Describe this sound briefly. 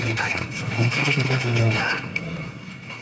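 Lada rally car's engine running hard on an ice track, its pitch rising and falling with the throttle and gear changes over a steady hiss of tyres on ice and snow.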